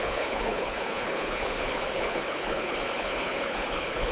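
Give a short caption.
A passenger train running on the rails: a steady running noise with a faint, constant squealing tone.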